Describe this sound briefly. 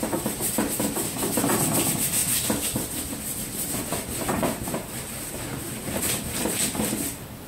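Wet paintbrush stroked back and forth over paper, laying down a watery wash of poster paint.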